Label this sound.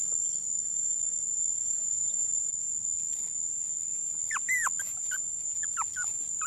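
insects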